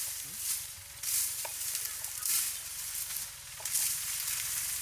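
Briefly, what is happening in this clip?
Tractor engine running steadily as a low rumble, under loud irregular crackling and hissing.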